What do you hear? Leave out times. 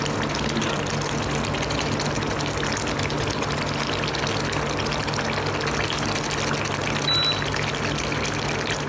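Thick chicken tikka masala gravy bubbling as it simmers in a steel pan, stirred with a silicone spatula.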